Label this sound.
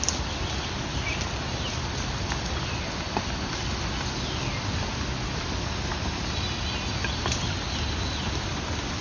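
sheep hooves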